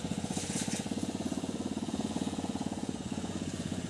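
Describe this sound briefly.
Small air-cooled engine mounted in a racing longboat, running with a fast, even firing beat.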